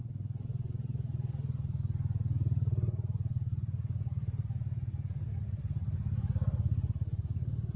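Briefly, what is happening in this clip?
Outdoor ambience.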